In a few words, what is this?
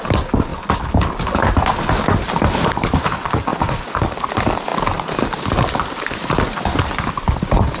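mule hooves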